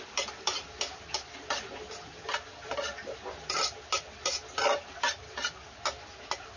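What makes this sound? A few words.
spoon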